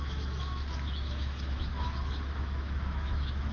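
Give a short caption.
Steady low rumble of a Honda CRF250L's single-cylinder engine mixed with wind on the microphone.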